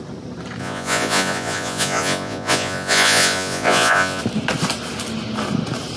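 Crumpled kraft packing paper rustling and crinkling as hands push it around inside a cardboard shipping box, with a sharp knock about four seconds in as a perfume box is set down on a wooden table.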